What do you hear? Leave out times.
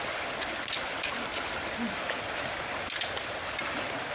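River water flowing steadily over a shallow riffle, a constant even rush. A few short sharp clicks stand out now and then.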